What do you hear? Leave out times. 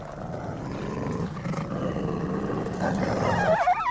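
Grey wolves growling and snarling in a dominance scuffle within the pack.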